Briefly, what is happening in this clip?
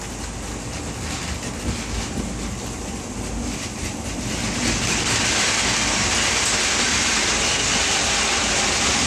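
Several motorised Plarail Advance toy Shinkansen trains running on plastic track: a steady whirring hiss that swells and fades.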